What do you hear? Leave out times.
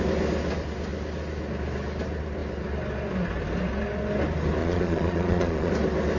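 Diesel engine of a concrete pump truck running steadily at a concrete pour, a continuous low drone with no break.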